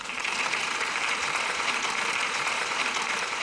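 Crowd applause, likely a pasted-in recording: a dense, even clapping that starts suddenly about a third of half a second in and holds at one level.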